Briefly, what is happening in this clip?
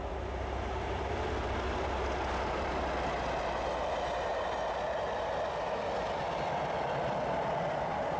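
Class 37 diesel locomotive with its English Electric V12 engine hauling a test train, approaching and passing at speed. A low engine drone grows louder.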